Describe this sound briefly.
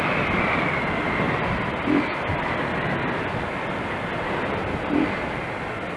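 Motorcycle on the move.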